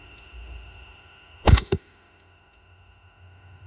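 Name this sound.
suppressed rifle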